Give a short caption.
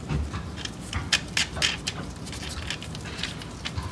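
Irregular light clicks and taps of a hand saw being reassembled: the steel blade and saw bolts knocking against the wooden handle, and the bolt nut being turned by gloved fingers.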